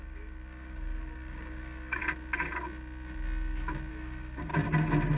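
A steady low hum with muffled men's voices from below: a short exchange a little after two seconds in, then louder talk near the end.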